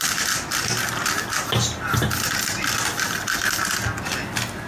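Plastic 3x3 speed cube being turned by hand: quick, irregular flurries of small clicks, with one louder knock about one and a half seconds in.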